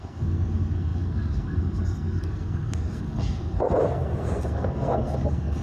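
Low rumbling handling noise from a phone's microphone rubbing against a shirt while the wearer walks. A brief loud sound comes about three and a half seconds in, and a fainter one a second later.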